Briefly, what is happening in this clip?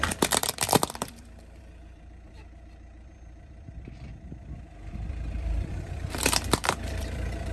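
Car engine running at idle while a tyre rolls over a toy model car.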